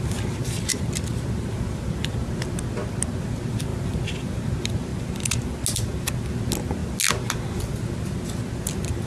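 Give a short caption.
Scattered small clicks and taps of the plastic case and parts of a Mobius dashcam being handled and fitted together by hand, a few of them much sharper than the rest, over a faint steady low hum.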